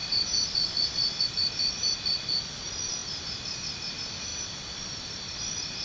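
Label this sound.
insect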